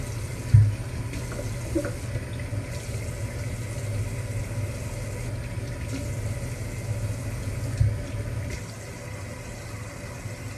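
Water running steadily from a tap into a sink, with a low hum underneath and two short knocks, one about half a second in and one about seven and a half seconds in.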